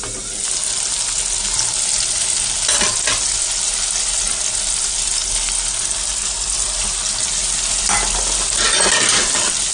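Oil and masala sizzling in an aluminium kadai, the hiss rising about half a second in. There is a short clatter about three seconds in, and a louder run of clatter and scraping near the end as fish roe goes in from a steel bowl.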